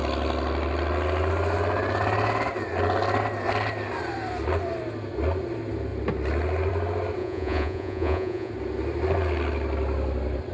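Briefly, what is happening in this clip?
Praga V3S trial truck's diesel engine revving hard under heavy load as it climbs steep sand slopes, its pitch rising and falling with the throttle.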